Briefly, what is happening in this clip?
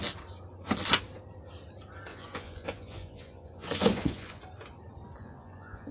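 A kitchen knife cutting up a ripe jackfruit on a banana-leaf-covered table.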